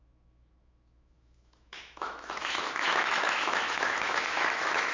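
Hush of about two seconds, then an audience bursts into applause, quickly swelling to steady, dense clapping.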